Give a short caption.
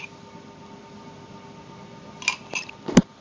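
A metal spoon clinks against a cup and a steel plate while solid ghee is scraped out into flour.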